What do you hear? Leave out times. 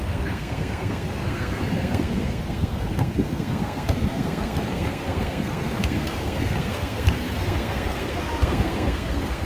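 Busy beach ambience: a steady rush of small waves breaking at the shoreline, with voices of beachgoers talking around.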